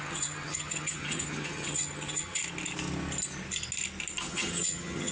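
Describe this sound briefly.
Irregular sharp metallic clinks and clicks of a steel adjustable wrench on the delivery-valve holders of a Toyota 5L diesel injection pump head held in a bench vise, as the wrench is fitted, turned and repositioned.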